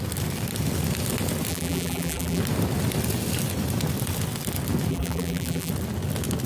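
Steady low rumbling noise with irregular sharp crackles and clicks scattered through it, a few of them louder, about one and a half seconds in and nearly four and a half seconds in.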